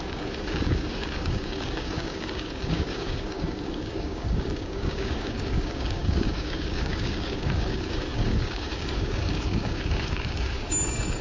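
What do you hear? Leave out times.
Wind buffeting the microphone and bicycle tyres rumbling along the path while riding, a steady gusty rush with no let-up.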